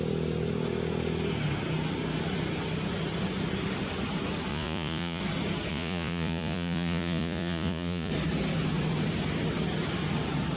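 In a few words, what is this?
vehicle engine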